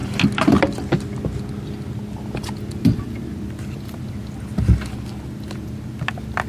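Scattered clicks and knocks of fishing tackle being handled in a boat, with a cluster near the start, the loudest about half a second in, and a dull thump about four and a half seconds in. A steady low hum runs underneath.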